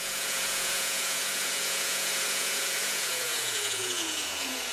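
Angle grinder running free at full speed, a loud steady whine and rush of about 94 dB; about three seconds in its whine starts to fall in pitch as the motor slows.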